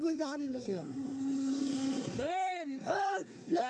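A man's voice in loud, drawn-out cries that rise and fall, with a steady rushing noise from a passing vehicle in the middle, between the cries.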